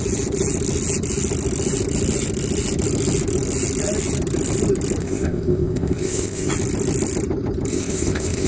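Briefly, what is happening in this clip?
Baitcasting reel being cranked steadily against a hooked fish, its gears whirring and clicking, over the steady hum of a boat's outboard motor running at slow trolling speed.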